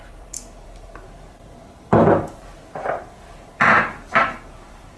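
Metal spoon scooping thick green-tomato and fig jam out of a glass jar: a small click, then a few short scrapes and knocks of spoon against glass.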